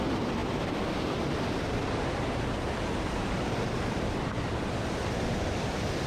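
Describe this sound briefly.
Mountain stream rushing steadily over boulders and small cascades.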